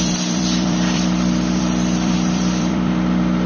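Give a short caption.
Generator set engine running steadily at about 1800 rpm, an even, unchanging hum.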